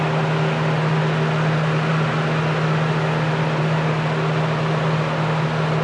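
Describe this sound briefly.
A steady mechanical hum, like a small electric motor or fan running, with a constant low drone that does not change.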